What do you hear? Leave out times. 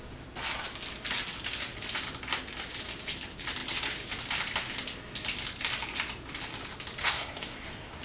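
Crinkly material being handled by hand.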